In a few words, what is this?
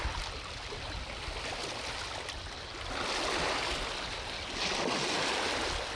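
water waves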